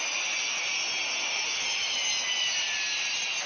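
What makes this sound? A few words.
jet engine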